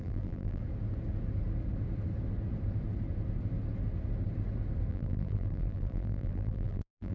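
Steady road and engine rumble of a car cruising on a highway, heard from inside the cabin. It drops out abruptly for a split second near the end.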